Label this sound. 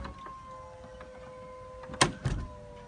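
convertible roof mechanism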